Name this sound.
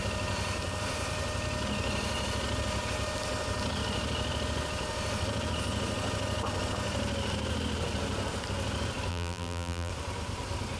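motorcycle engine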